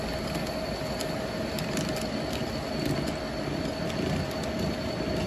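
Model railroad tank cars rolling slowly along the track: a steady low rumble with a steady hum and scattered light clicks of the wheels on the rails.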